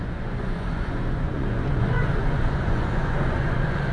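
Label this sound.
road traffic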